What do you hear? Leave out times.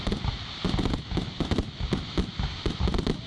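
Fireworks display.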